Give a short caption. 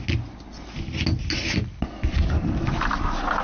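Plastic keycaps being worked off a mechanical keyboard and handled: a few light plastic clicks.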